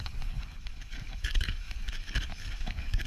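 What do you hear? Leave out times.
Mountain bike ridden over a rough, leaf-covered track: a heavy low rumble of wind and ground vibration on the action camera, with sharp knocks and rattles from the bike over bumps.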